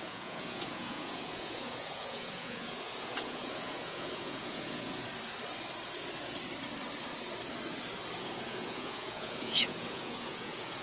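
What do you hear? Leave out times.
Light, irregular clicking and ticking as small plastic model parts are worked by hand with a fine tool.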